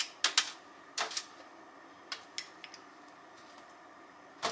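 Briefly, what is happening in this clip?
Garlic press clicking and clacking as garlic cloves are pressed: irregular sharp clicks and taps.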